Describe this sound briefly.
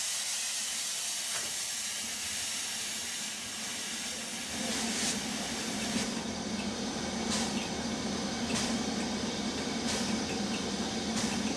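LMS Royal Scot class 4-6-0 steam locomotive No. 46100 moving slowly with steam escaping at its cylinders, with a few clanks.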